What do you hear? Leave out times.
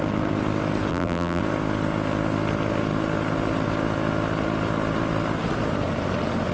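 Royal Enfield Meteor 350's single-cylinder engine pulling under hard acceleration at highway speed, with wind rush on the rider's chest-mounted microphone.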